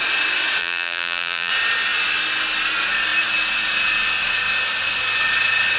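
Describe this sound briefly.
MJX T05 toy RC helicopter's coaxial rotors and small electric motors whirring steadily as it lifts off and hovers, a high whine over an even hiss.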